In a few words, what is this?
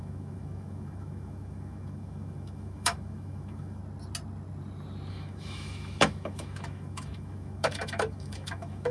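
saxophone keys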